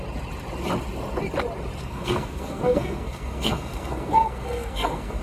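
Steady low rumble of a motor launch running alongside a rowing eight, with irregular splashes of water and oar blades.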